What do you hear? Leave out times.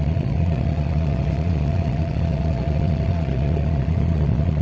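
A boat's engine running steadily under way, a low drone that lasts throughout.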